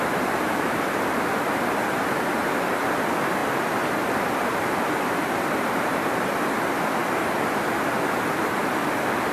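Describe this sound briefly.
Steady, unbroken rush of a waterfall.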